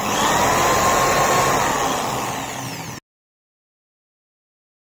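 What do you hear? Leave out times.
An electric drill spins a converted mixer universal motor as a generator, with the trigger pulled in repeated bursts.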